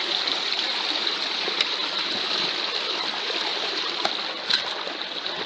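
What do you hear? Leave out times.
Shallow stream spilling fast over rocks and sticks in a small cascade, a steady rush of water close to the microphone.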